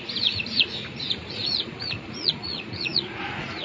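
Domestic chicks peeping as they feed, a steady run of short high chirps, about three or four a second, each rising and falling in pitch.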